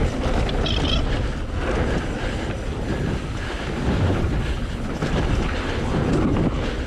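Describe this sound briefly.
Mountain bike riding a dirt trail: wind rushing on the microphone over the rumble and rattle of the tyres and bike on rough ground.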